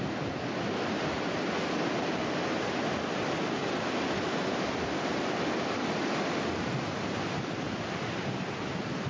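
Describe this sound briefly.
Pacific Ocean surf washing into the shallows.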